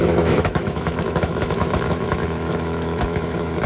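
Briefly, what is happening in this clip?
Drag-racing motorcycle engines running at the starting line.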